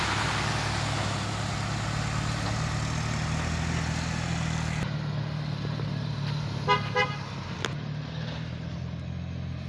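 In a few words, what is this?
truck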